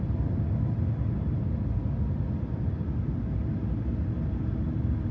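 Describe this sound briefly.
Steady cabin noise of an Airbus A350 climbing after takeoff: its Rolls-Royce Trent XWB engines and the rushing airflow make a deep, even rush, with a faint steady whine above it.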